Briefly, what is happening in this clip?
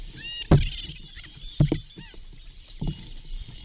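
Water sloshing and splashing close around a small paddle boat as a wooden paddle is worked, with sharp knocks of the paddle against the hull.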